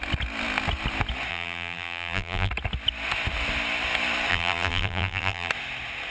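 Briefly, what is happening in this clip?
Dirt bike engine running under load on a motocross lap, its pitch rising and falling as the rider works the throttle, heard from a helmet-mounted camera with heavy wind buffeting on the microphone and frequent knocks.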